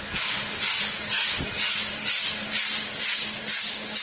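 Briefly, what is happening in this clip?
NSWGR 32-class 4-6-0 steam locomotive 3265 chuffing as it passes.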